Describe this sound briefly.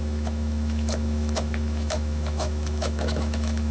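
Hands squishing and kneading thick slime mixed with foam beads, making many small wet clicks and pops.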